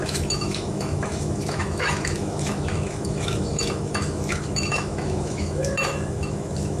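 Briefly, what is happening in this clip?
Raw shell-on prawns being mixed by hand in a small glass bowl: faint, scattered clicks and light taps of shells, fingers and a spoon against the glass, a few slightly louder.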